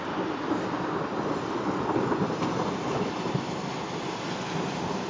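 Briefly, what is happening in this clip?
Thunder.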